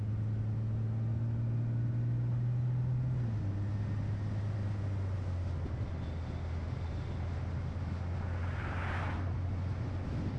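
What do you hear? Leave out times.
Car driving.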